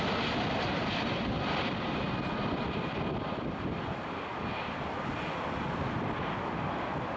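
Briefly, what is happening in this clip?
Boeing 747-400 jet airliner on landing approach passing close by.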